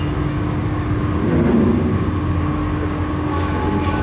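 Steady low rumble and hum of room noise in a hall, with one constant hum tone. About halfway through there is a brief, slightly louder low sound.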